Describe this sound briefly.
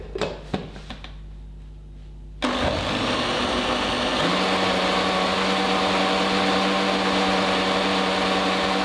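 Countertop jug blender blending basil pesto with freshly added Parmesan.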